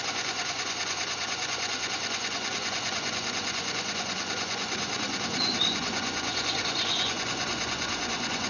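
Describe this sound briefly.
Model Allchin crane engine running steadily as it winds out its hook line, a constant even whine.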